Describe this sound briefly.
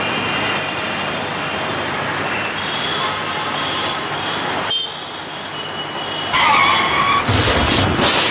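Steady road-traffic noise.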